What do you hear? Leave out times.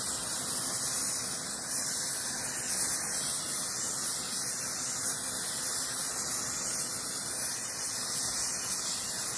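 Gas torch flame hissing steadily while it preheats a cast-iron bearing housing for brazing.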